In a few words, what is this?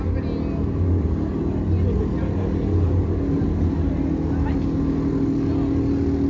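generator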